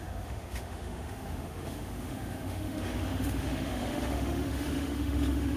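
A motor engine running steadily, growing louder from about three seconds in and loudest near the end, as if passing close by.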